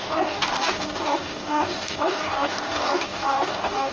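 Newborn Doberman puppies squeaking and whimpering while nursing: short, high little squeaks in quick succession, about three a second, with scattered clicks among them.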